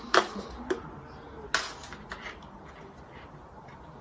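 A few sharp plastic clicks and taps, the two loudest about a second and a half apart, from acrylic templates and a pen being handled on vinyl herringbone floor tiles.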